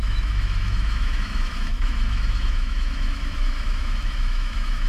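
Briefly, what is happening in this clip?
John Deere 3350 tractor's six-cylinder diesel engine running, heard from inside the cab.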